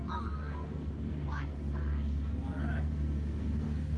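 Steady low hum of engines running, with a child's voice speaking in short snatches over it.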